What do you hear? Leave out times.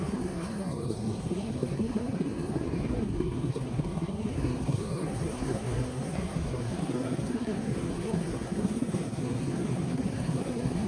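Westland Sea King helicopter running on the ground with its rotors turning: a steady, loud rush of its twin turbine engines and rotors, with a high turbine whine above it.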